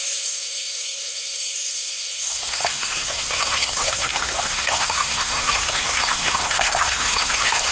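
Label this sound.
water pouring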